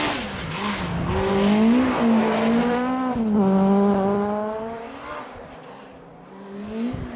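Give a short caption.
A rally car's engine revving hard, its pitch climbing and dropping again and again as the driver shifts and lifts through the stage.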